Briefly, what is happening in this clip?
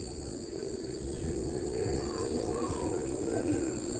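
Outdoor ambience of insects singing in steady high-pitched tones.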